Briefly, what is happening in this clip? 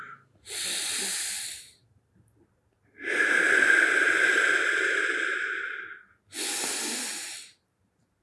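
A man taking slow, deep, audible breaths into the diaphragm while holding a stretch.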